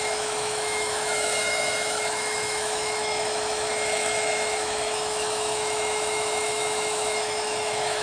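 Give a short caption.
Handheld heat gun running over wet epoxy resin, a steady blowing hum with a high whine, spreading the white resin into wave lacing.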